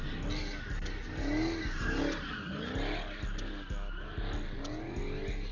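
Dodge Charger doing donuts: the engine revs up and down in repeated swells, about once a second, while the rear tires squeal and skid.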